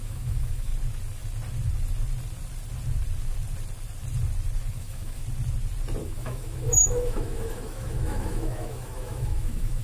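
Potato tikkis frying in hot oil in a pan, with a faint steady sizzle. A single sharp knock about six and a half seconds in as the pan is handled.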